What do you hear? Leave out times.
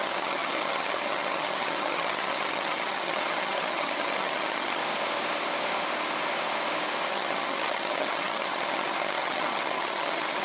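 The engine of a 1966 Kaiser Jeep M52A2 truck running steadily, driving the hydraulics of its Telelect digger derrick as the boom and auger are worked.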